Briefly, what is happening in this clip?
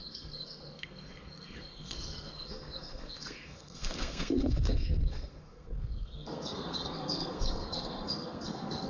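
Small birds chirping and trilling in a garden.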